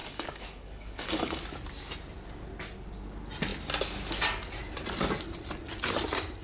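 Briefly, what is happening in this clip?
Footsteps crunching and scraping over rubble and dirt, giving irregular clicks and crackles, over a steady low rumble.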